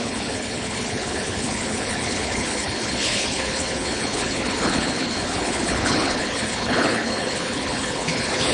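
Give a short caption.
Steady mechanical drone of hydraulic injection moulding machinery running in a factory hall.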